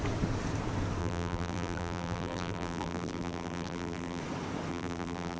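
Steady rush of flowing river water close to the microphone, mixed with wind noise.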